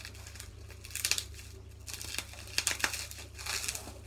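Wrapping crinkling and tearing as it is pulled off a small item by hand, in irregular rustling bursts.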